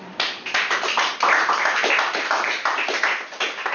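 A small audience clapping, a dense patter of hand claps starting about half a second in.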